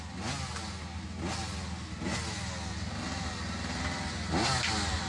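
Motocross dirt bike engines revving, the pitch climbing sharply and falling back again and again, about once a second, over a steady low engine drone.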